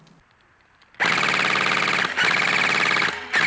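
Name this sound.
airsoft gun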